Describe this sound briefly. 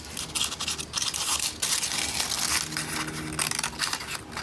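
Scissors snipping a row of short fringe cuts into folded brown packaging paper, one cut after another, with the paper rustling in the hand between cuts.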